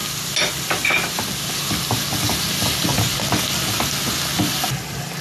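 Minced beef and chopped onion and peppers sizzling in hot oil in a frying pan, while a wooden spoon breaks up and stirs the mince with many soft scrapes and taps against the pan. The sharpest tap comes about half a second in.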